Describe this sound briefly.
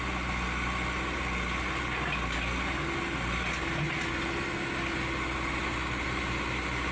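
Caterpillar 424B backhoe loader's diesel engine running steadily while the backhoe works a pile of firewood, the engine note swelling a few times under load, with a few short knocks.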